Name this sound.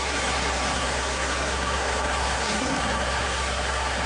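backhoe loader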